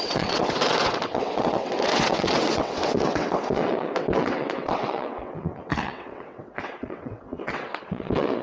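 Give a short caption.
Consumer fireworks going off in a rapid string of bangs and crackles.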